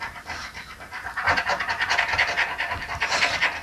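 A coin scratching the coating off an instant lottery scratch-off ticket: faint, rapid back-and-forth strokes starting about a second in.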